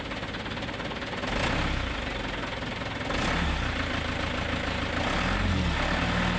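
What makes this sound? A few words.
truck engine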